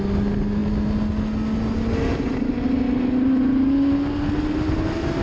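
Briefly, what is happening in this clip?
Racing motorcycle engine heard onboard at speed, its note climbing under acceleration and dropping back several times as it changes gear and eases off for corners.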